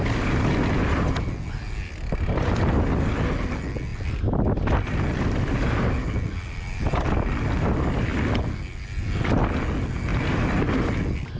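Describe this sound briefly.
Wind buffeting the microphone, mixed with the rolling noise of a mountain bike running fast down a downhill trail. It is a steady rushing noise that dips briefly several times.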